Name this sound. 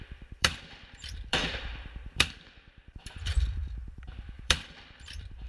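shotgun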